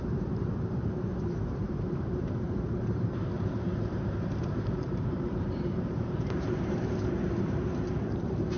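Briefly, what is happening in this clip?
Steady cabin noise of a Boeing 737-900 airliner in flight.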